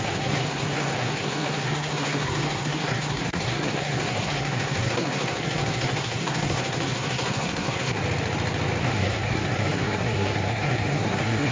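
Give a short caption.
Band sawmill running steadily, a continuous machine drone as the blade saws a teak log.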